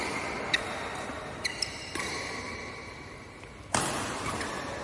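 Sounds of a badminton doubles rally: sharp cracks of rackets striking the shuttlecock, the loudest about four seconds in, and short squeaks of shoes on the court floor.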